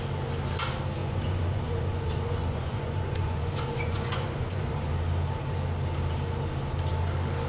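Steady low hum with a few faint, short metallic clicks from wrenches on an exhaust valve tappet's adjusting screw and lock nut as the valve lash is reset from slightly too tight.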